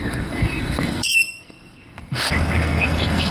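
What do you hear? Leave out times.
Outdoor background with occasional short bird chirps.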